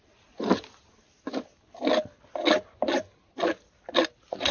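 Knife cutting and scraping through a large pike on a wooden board: a series of short crunching strokes, about two a second.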